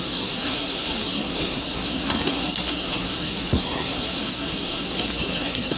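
Plastic Lego pieces handled on a cloth-covered table: a few light clicks and one sharper knock about three and a half seconds in, over a faint steady hiss.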